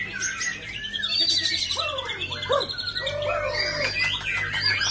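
White-rumped shama singing among other caged songbirds: a busy mix of clear whistles, falling slurred notes and a fast high trill, with a steady low hum underneath.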